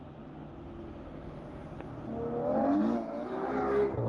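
Supercar engine accelerating hard. The revs climb steeply from about two seconds in, dip once, then climb again, loudest near the end.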